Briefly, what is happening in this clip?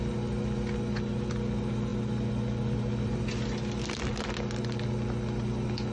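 Water boiling in a frying pan under a steady low hum.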